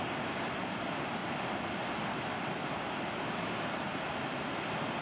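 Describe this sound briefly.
A wide waterfall's steady, loud rush of falling water.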